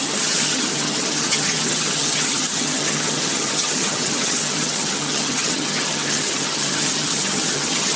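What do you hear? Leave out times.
Meat frying in oil in a stainless steel sauté pan, sizzling steadily, with a steady hum underneath.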